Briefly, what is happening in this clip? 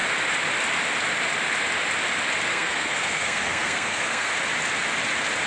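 Heavy rain falling steadily, a constant hiss, with water streaming off the edge of a roof.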